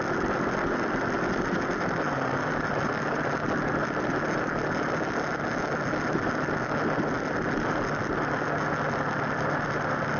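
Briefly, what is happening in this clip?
Motorcycle riding along a road, heard from down on the front fork: a loud steady rush of wind and tyre noise over a low engine hum.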